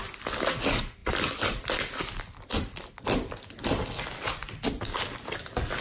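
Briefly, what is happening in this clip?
Hands squeezing, stretching and pressing glossy slime mixed with foam beads (floam), giving dense runs of sticky clicks and pops. The runs come in three stretches.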